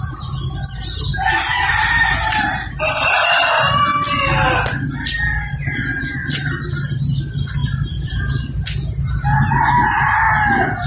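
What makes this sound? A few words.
birds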